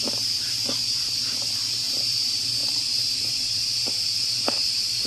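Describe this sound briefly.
Lumps of edible gypsum clay being chewed: scattered soft crunches and clicks over a steady high hiss.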